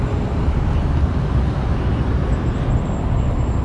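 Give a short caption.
Road traffic noise picked up by a walking GoPro's microphone: a steady, low rumble with a car driving along the road.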